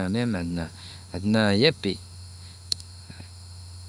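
A man's voice sounding twice in the first two seconds without clear words, over a steady high-pitched hiss and a low hum. A single faint click comes near the three-second mark.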